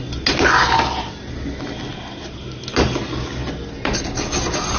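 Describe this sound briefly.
Metal spoon stirring boiling dal in a steel pot, clinking and scraping against the pot's side several times at irregular intervals.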